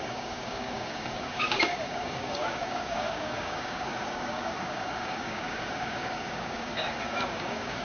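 Steady outdoor street background noise with faint, indistinct voices, and a short sharp clink a little under one and a half seconds in.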